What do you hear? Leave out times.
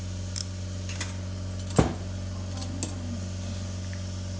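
Metal surgical instruments clinking in short, sharp clicks, about half a dozen.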